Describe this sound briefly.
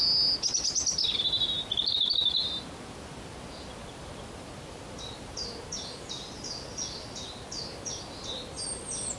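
European robin singing: four high, warbling phrases with pauses between them, two of them long runs of quick short notes.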